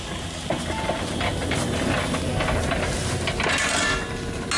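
Scattered light metallic clinks and knocks from handling the steel frame of a miniature railway's steaming bay. There is a short loud rush of noise about three and a half seconds in and a sharp clank near the end.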